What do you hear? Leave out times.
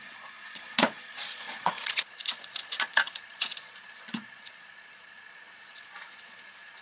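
Handling noises of a leather boot and lining pieces being worked by hand on a workbench.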